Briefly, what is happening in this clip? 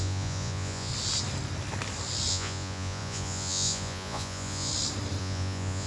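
Insects singing.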